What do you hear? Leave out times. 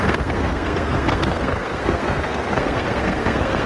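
Rushing noise of ocean surf and wind buffeting a phone's microphone, with a quad's engine running underneath.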